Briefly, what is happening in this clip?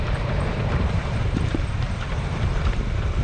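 Steady low rumble of wind buffeting the microphone, mixed with outdoor road noise.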